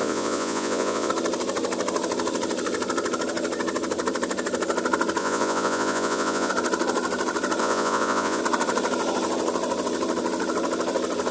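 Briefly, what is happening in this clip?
Light helicopter running on the ground with its rotor turning.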